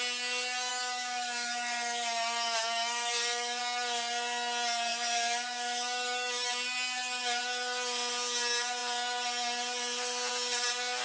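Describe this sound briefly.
Oscillating multi-tool running with a steady whine as its blade cuts a groove through glued-down hardwood flooring along the seam between boards.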